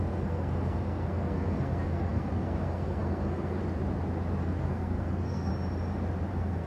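Large ship's engines giving a low, steady drone over a wash of harbour noise, with a brief faint high whistle about five seconds in.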